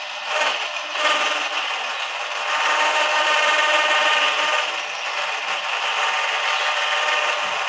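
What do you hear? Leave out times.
Boat winch running steadily, paying out its steel cable as a boat is lowered down a ramp.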